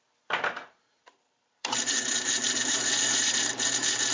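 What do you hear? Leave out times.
Drill press running as a 1/4 inch bit drills a hole through a wooden blank.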